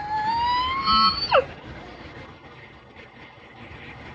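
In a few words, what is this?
cry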